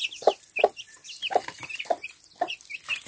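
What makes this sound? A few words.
chicken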